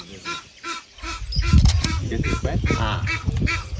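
Ducks on the waterhole calling repeatedly. A low rumble sets in about a second in, with two sharp knocks a little under two seconds in as the loudest moment.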